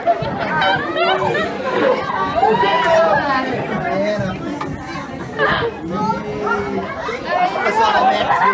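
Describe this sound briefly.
Crowd chatter: many adults and children talking and calling out at once in a large room, without a pause.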